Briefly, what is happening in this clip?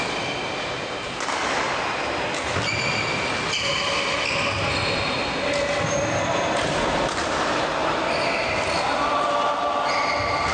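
Sports-hall sound of court shoes squeaking on a wooden floor: many short squeals at different pitches, overlapping one after another, with scattered sharp clicks of shuttlecocks being hit.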